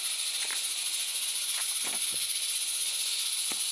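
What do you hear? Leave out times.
Two Accucraft Lynton and Barnstaple live-steam tank locomotives running double-headed, giving a steady hiss of steam.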